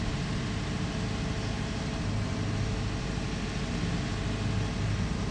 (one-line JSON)
{"title": "kaub: rheinfähre - the city, the country & me: rhine ferry", "date": "2010-10-17 17:10:00", "description": "my ferry captain did the job in 2 minutes 44 seconds ;) greetz to adi w\nthe city, the country & me: october 17, 2010", "latitude": "50.09", "longitude": "7.76", "altitude": "75", "timezone": "Europe/Berlin"}